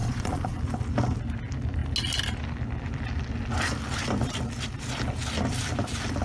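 A utensil stirring and scraping thick gochujang sauce around a pan as it heats towards the boil, with a sharp clink against the pan about two seconds in.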